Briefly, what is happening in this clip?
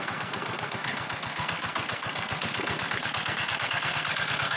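Engine-driven water pump running steadily, pumping water.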